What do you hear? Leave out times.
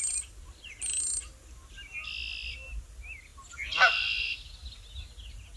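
Geese honking: a dozen or so separate calls spaced irregularly, some dropping sharply in pitch.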